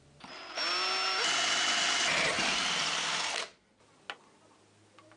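Cordless drill motor speeding up with a rising whine about half a second in, running steadily for about three seconds, then cut off sharply with a click. A light tap follows.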